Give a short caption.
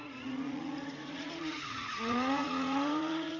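Sedan drifting.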